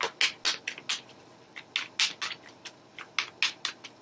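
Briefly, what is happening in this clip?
A deck of oracle cards being shuffled by hand.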